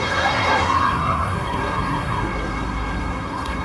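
Emergency vehicle siren wailing over street traffic noise. Its pitch rises over the first second and a half, then the siren fades into the steady rumble of the street.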